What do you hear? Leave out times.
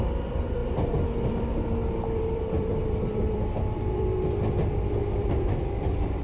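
Tobu 10030 series field-chopper electric train running, heard from inside motor car MoHa 15663.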